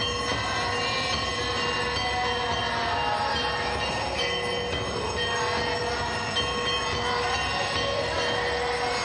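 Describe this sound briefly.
Many temple bells ringing together without pause: a loud, dense metallic ringing with several steady ringing tones held over a clangorous wash, starting suddenly.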